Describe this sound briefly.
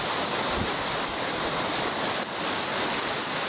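Small lake waves breaking and washing up a gravel beach, with steady wind noise on the microphone.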